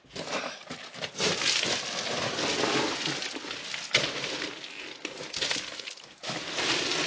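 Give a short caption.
Footsteps crunching and scrambling over loose rock rubble, with stones clattering.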